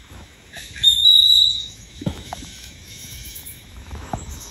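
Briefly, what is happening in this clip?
Small birds chirping and whistling from a bird video played through a laptop's speakers.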